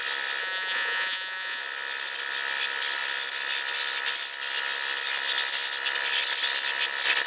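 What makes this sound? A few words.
air blow gun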